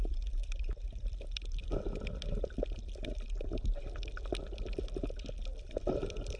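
Steady water sound, bubbling and crackling with many small pops, over a low hum.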